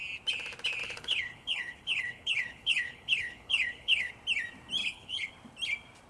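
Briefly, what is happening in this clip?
Mockingbird singing: runs of quick, down-slurred whistled notes, each phrase repeated several times in a row before it switches to a new one, with short gaps between runs.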